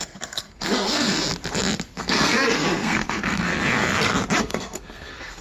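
Zipper on a pulk sled's fabric cover being pulled open in two long rasping strokes, a short one about a second in and a longer one from about two seconds in.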